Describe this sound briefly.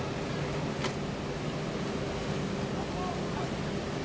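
A cruise ship's machinery humming steadily.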